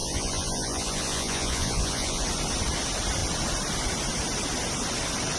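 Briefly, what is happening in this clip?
Waterfall cascading down a rock face, a steady, even rushing hiss of falling water.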